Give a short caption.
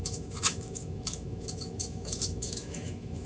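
A small cleaning brush or tool scraping and clicking against the metal needle-bar mechanism of a Kenmore 158 sewing machine as it is cleaned.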